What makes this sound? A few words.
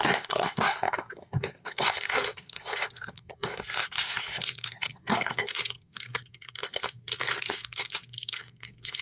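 plastic wrapping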